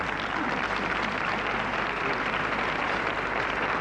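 Studio audience applauding steadily, many hands clapping.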